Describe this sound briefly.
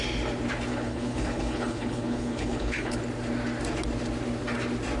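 A few light clicks and scrapes as a small flat screwdriver tip pries the spring off a small plastic threading gear. A steady low electrical hum runs underneath.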